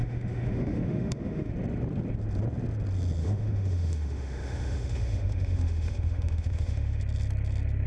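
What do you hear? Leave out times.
Engine of an open Seven-style sports car on an Emerald K6 ECU, heard from the open cockpit with wind noise. It pulls at a steady pitch for most of the time.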